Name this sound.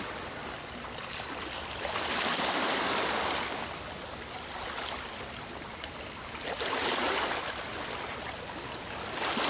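ocean waves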